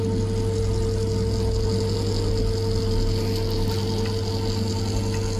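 Built-in printer of a handheld battery conductance tester running, a steady electrical hum and whine with no strokes or breaks.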